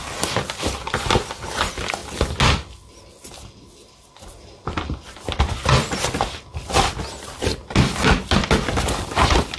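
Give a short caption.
Pastry dough being mixed in a bowl.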